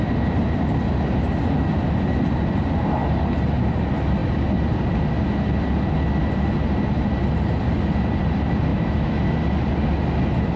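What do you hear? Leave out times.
Steady running noise inside the passenger cabin of a Tohoku Shinkansen Hayabusa train at speed: a continuous deep rumble from the running gear and track, with a thin steady high tone above it.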